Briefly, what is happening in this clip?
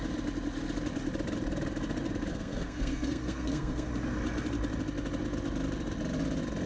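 Kawasaki KDX two-stroke dirt bike engine running while riding, its pitch rising and falling with the throttle.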